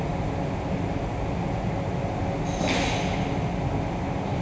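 Steady machine-shop hum with a faint steady tone in it, and a brief metallic clink about three seconds in as steel clamp hardware is hand-threaded onto a plate on a CNC mill table.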